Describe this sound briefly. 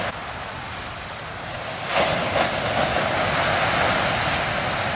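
Heavy shorebreak waves crashing and surf rushing up the beach, swelling and fading in three surges, with wind on the microphone.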